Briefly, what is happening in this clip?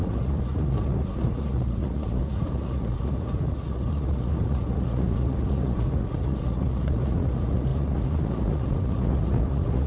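Wind rushing over the microphone of a rear-facing bike camera, with road rumble from riding on a road bike. The noise is loud and steady, with a thin steady whine underneath.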